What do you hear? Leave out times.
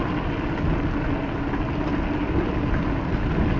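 Ride noise from an e-bike.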